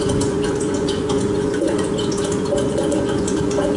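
Ginger ale being poured into the punch, fizzing with fine crackles and a few small drips, over a steady faint hum.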